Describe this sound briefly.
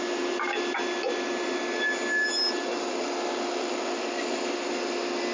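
Table saw running with a steady hum.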